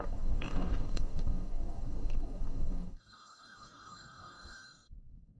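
Steps and scattered clicks over a loud noisy background with a steady low hum, cut off suddenly about three seconds in. Then an old rotary desk telephone's bell rings once for about two seconds and stops.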